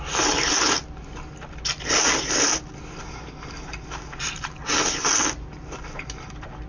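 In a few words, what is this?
noodle slurping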